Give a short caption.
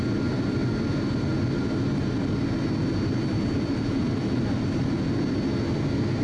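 Boeing 777 cabin noise on approach to landing: a steady rush of jet engines and airflow, with two thin steady whines above it.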